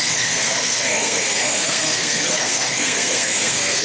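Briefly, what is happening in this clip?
Several wing-car slot cars racing round the track together, their electric motors whining, the pitch rising and falling as they slow and speed up through the lap.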